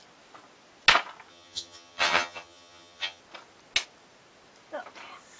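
Several sharp knocks and clacks, the loudest about a second in, as the metal false-barrel suppressor tube of a Krico .22 rifle and its parts are handled and knocked against a wooden workbench.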